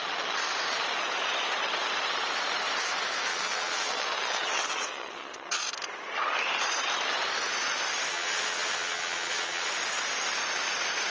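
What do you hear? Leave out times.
RC model plane's motor and propeller running in flight, heard through the plane's onboard camera microphone as a loud, steady noise mixed with rushing air.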